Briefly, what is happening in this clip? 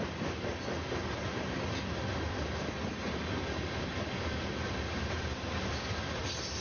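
Coal train hopper cars rolling past at close range: a steady, loud rumble of steel wheels on rail.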